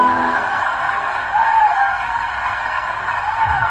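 A violin's final held note dies away within the first second. It leaves a steady hiss of a large outdoor crowd with a few faint distant voices.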